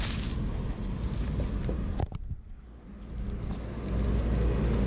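Paper sheets rustling and being handled, with a short rustle just after the start and a few sharp clicks a little over two seconds in, over a steady low rumble that grows louder near the end.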